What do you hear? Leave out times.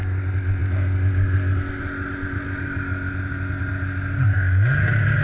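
Snowmobile engine running.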